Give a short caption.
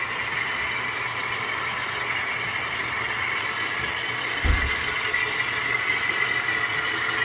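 Model trains running on a layout, giving a steady motor-like hum with pitched tones.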